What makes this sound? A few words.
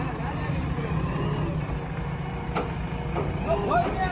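diesel engine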